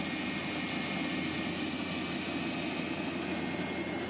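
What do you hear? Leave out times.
John Deere 7530 tractor pulling a Kverneland maize planter across a field, its engine running steadily under load with an even rushing noise as it passes and moves away.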